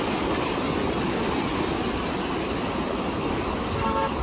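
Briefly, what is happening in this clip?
Ocean waves breaking and washing in continuously.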